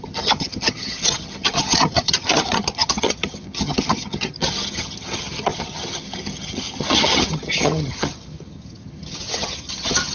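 A cardboard cookware box being opened by hand and a pot wrapped in a plastic bag slid out of it: cardboard flaps scraping, irregular knocks, and plastic crinkling.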